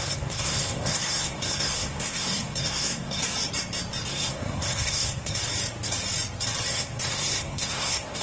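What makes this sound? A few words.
bench grinder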